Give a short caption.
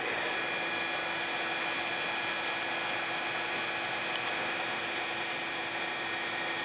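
Robotic sanding cell running: the sanding heads' motors and dust extraction make a steady, loud hiss with a few constant tones.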